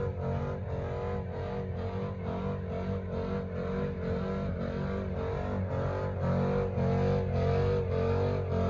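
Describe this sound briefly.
Dodge Charger doing a burnout.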